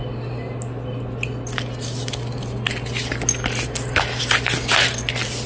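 Paper takeout menu rustling and crinkling as it is handled and unfolded by hand, a run of short crackles starting about one and a half seconds in, over a steady low hum.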